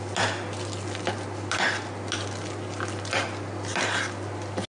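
A metal utensil stirring a thick tofu spread with chopped spring onion in a ceramic bowl, clicking against the side of the bowl several times at uneven intervals.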